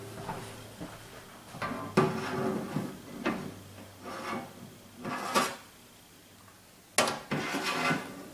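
Long tongs knocking and scraping against a clear plastic tarantula enclosure: a handful of sharp knocks with rubbing in between, the loudest about two and seven seconds in.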